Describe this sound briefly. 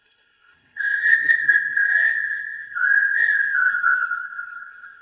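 A person whistling a simple tune with the lips: long held notes stepping up and down in three phrases, with a short break between them. It is the summoning whistle that calls a genie out of a bottle.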